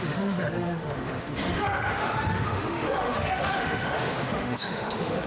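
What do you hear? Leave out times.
A basketball bouncing on a wooden gym floor in play.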